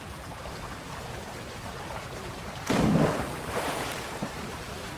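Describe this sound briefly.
A child jumping from a diving platform into a swimming pool.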